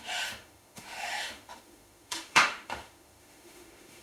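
Kitchen knife cutting zucchini on a wooden cutting board: a sharp knock of the blade on the board, two longer cutting strokes, then a few sharp knocks about two and a half seconds in.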